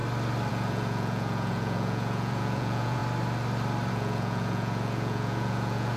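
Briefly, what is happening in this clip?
Ventrac 4500K compact tractor's Kubota diesel engine running steadily.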